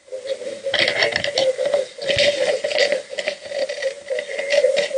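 Small scissors cutting and handling a sheet of paper: crisp snips and paper rustling, with one sharper click about two and a half seconds in.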